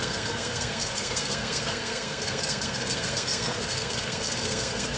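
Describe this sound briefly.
Steady hum and rush of water running through the fill line into a steam boiler as it is refilled.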